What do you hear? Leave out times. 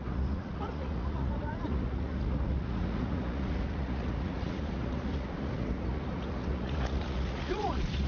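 Wind buffeting the microphone in a loud, steady rush, over water splashing around a man wading and working a cast net in a shallow river.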